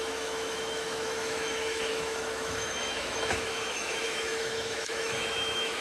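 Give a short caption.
Hoover FloorMate wet hard-floor cleaner running steadily as it scrubs and sucks up water from a laminate floor: a steady motor hum and whine.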